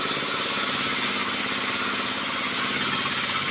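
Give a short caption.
Wood bandsaw mill running steadily.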